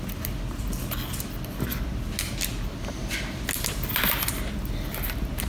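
Scattered small clicks and taps of a plastic Poké Ball container being twisted and pried at by hand while its two halves stay stuck shut, with a few sharper clicks in the second half.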